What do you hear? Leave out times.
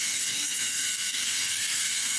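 Continuous high-pitched hissing noise of metalworking on a steel tractor trolley, broken by brief pauses a few times.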